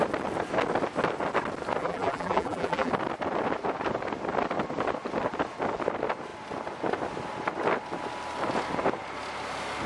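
Gusty wind buffeting the microphone on a small fishing boat under way, over the steady run of the boat's engine and water rushing past the hull.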